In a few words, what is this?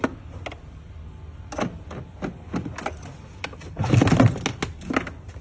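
electric screwdriver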